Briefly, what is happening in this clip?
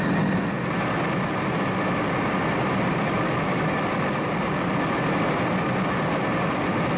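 Steady cabin noise of a jet airliner in cruise, heard from inside the cabin: the engine and the air rushing past the fuselage make an even rushing sound over a low hum.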